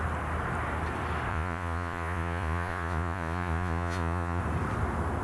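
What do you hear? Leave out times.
Diesel locomotive at the head of a loaded coal train approaching, its engine a steady low drone under the rumble of the train, slowly growing louder.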